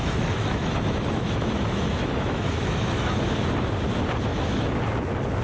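Outboard motor running steadily as an aluminium boat moves along a river, mixed with heavy wind buffeting on the microphone and water rushing along the hull.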